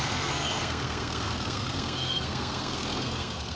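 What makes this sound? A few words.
tractor engine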